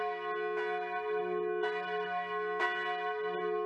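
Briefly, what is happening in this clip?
The big F bell of a five-bell Grassmayr ring cast in 2011, swung electrically and tolling steadily.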